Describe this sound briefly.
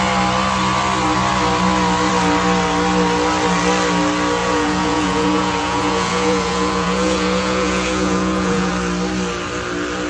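Farm tractor's engine revving up hard as it starts dragging a weight-transfer sled.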